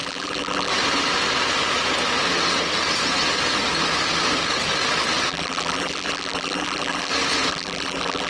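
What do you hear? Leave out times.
Scania hook-lift truck's diesel engine running as the heavily loaded truck pulls away slowly.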